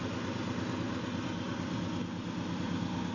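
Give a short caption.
1970 Dodge D100's 318 cubic-inch V8 idling steadily, heard close at the open engine bay.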